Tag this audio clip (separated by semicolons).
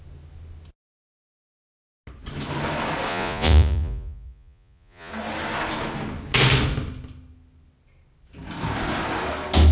close; door; glass; open; plastic; rattle; shower; slam; slide